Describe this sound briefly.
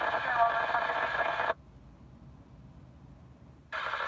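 Police and fire scanner radio: about six bursts of radio chatter, each cutting in and out abruptly.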